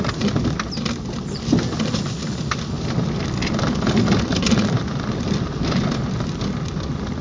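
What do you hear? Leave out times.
Road noise inside a car's cabin while driving on a rough, wet dirt road: tyres on packed earth and gravel, with frequent small knocks and rattles and louder stretches a few times where the surface gets rougher.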